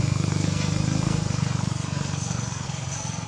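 An engine running with a steady low, pulsing hum that slowly gets quieter toward the end.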